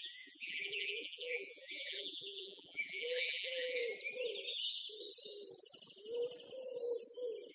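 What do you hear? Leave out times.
Birds chirping and singing in quick, repeated high trills, with fainter lower sounds coming and going underneath.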